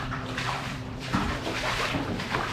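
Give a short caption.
Footsteps wading through shallow water in a brick culvert: a run of irregular splashes and sloshes.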